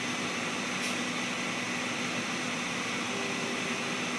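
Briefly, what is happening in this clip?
Steady mechanical hum and hiss from an industrial plant's machinery and venting, with a constant low hum and a high whine running through it. A few faint short tones and light ticks come and go over it.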